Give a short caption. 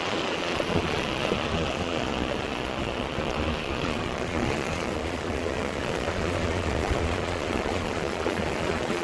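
Swollen mountain stream rushing fast over stones, a loud, steady rush of running water.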